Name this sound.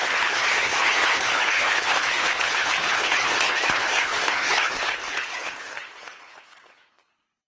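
audience applause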